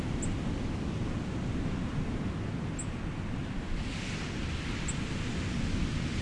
坂里國民小學, Beigan Township - sound of the waves
Sound of the waves, Very hot weather, Chicken sounds from afar
Zoom H6 XY